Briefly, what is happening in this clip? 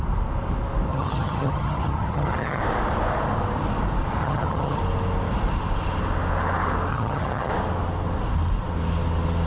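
BMW M5 E61's 5.0-litre V10 exhaust through the standard rear silencers, heard close up from the back of the car while it drives in traffic at low revs.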